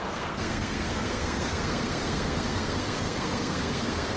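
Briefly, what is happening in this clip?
Mountain stream rushing steadily over a small cascade into a pool, running high with rain and snowmelt.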